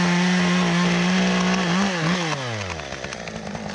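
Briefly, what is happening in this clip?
Stihl top-handle two-stroke chainsaw revved up and down several times.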